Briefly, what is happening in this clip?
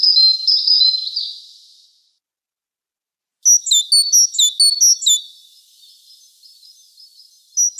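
Birdsong.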